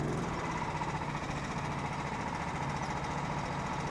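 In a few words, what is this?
go-kart engine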